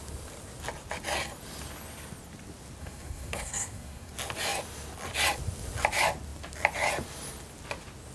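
Serrated knife sawing through tomatoes on a wooden cutting board: a series of short, irregular rasping strokes, with a few sharp taps of the blade against the board.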